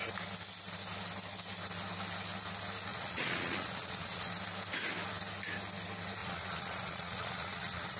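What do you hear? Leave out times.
Chicken, tomato and vegetables sizzling in a stainless steel saucepan, a steady hiss, with a few sharp clinks of utensils against the pan. A steady low hum runs underneath.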